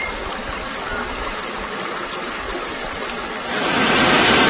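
Steady rush of flowing water, growing louder and brighter about four seconds in.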